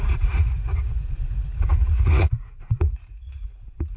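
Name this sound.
motor tricycle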